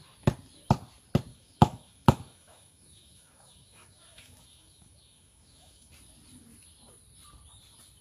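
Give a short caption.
A hand slapping the side of a leather football spinning on a fingertip to keep it turning.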